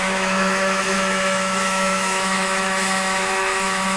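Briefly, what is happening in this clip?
Electric orbital sheet sander running steadily against the edge of a plywood board, a constant motor whine.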